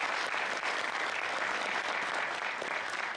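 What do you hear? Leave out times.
Audience applauding.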